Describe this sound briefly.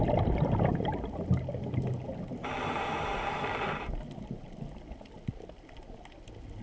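Scuba diver breathing through a regulator underwater.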